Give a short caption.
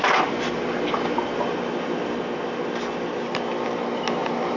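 A steady machine-like hum.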